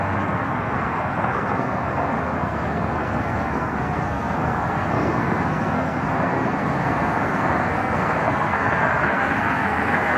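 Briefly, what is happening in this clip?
Steady road traffic noise.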